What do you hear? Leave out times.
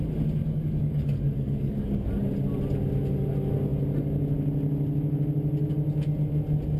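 Two runs of a Subaru flat-four rally car on a gravel stage, heard from inside the cabin and mixed together, one run in each ear. The engines run hard under load with their pitch stepping and shifting as the car changes gear, over steady tyre and gravel noise with scattered sharp clicks.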